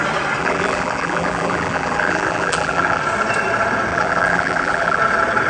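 Model BR Class 08 diesel shunter running along the track, giving a steady whine that grows louder about halfway through, over the low murmur of a crowded exhibition hall.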